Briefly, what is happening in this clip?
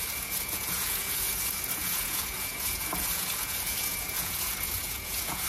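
Hand in a thin plastic glove tossing shredded chicken salad in a bowl: soft rustling and patter of the glove and the vegetables, with small scattered ticks. A faint steady high tone runs underneath.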